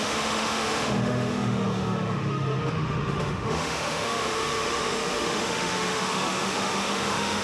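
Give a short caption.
Street stock race car engine heard from inside the cockpit at racing speed. The revs climb steadily.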